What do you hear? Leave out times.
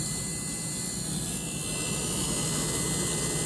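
Small liquid-circulation pump and benchtop ultrasonic cleaner running together: a steady mechanical hiss over a pulsing low hum.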